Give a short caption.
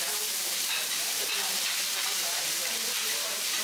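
Wagyu steaks and vegetables sizzling steadily on a hot teppanyaki steel griddle, with short scrapes and clicks as a metal spatula and knife work against the plate.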